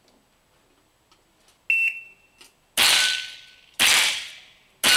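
A shot-timer beep about two seconds in, then three shots from a lever-action rimfire rifle about a second apart, the later ones followed by the ring of a steel plate being hit.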